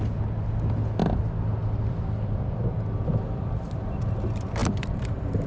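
Steady low mechanical rumble with several sharp knocks and clicks, the loudest about a second in and about four and a half seconds in.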